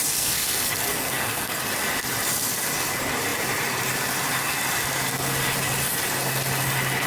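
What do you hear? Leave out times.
Zucchini slices sizzling on the grates of a gas grill.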